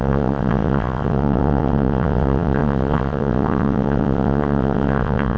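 Steady low rumble of wind on the microphone and water against a kayak hull on open water, with faint scattered clicks as a spinning reel is worked against a hooked fish.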